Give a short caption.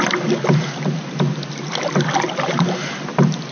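Canoe paddling on calm water: a wooden paddle stroking and dripping, with scattered light knocks.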